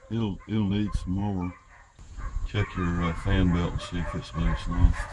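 Short, wordless, pitched vocal sounds in two runs, with a brief quiet gap about one and a half seconds in.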